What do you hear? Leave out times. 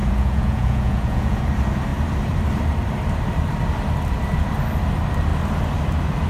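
Scania N94UD double-decker bus's five-cylinder diesel engine running hard under load, heard from inside the upper deck, with a faint rising whine from the drivetrain.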